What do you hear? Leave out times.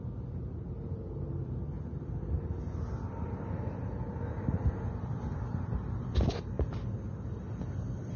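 Steady low background hum and hiss.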